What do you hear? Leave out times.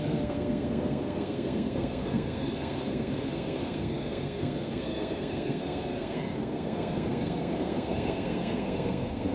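Stockholm metro C6 car heard from inside while running: a steady rumble of wheels on the track.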